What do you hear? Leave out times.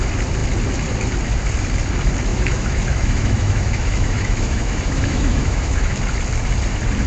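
Steady, even hiss of background noise with a few faint scattered ticks.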